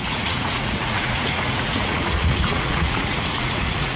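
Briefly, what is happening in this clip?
Heavy rain pouring down steadily onto a wet tiled rooftop and a flooded field.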